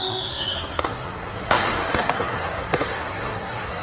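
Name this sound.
fireworks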